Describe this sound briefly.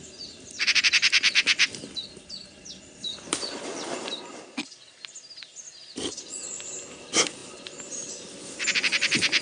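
Black-billed magpies chattering in harsh, rapid rattles.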